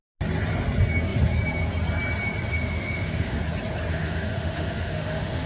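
Steady low rumble, engine-like hum, that cuts out for an instant near the start, with a faint thin high whistle held for a couple of seconds.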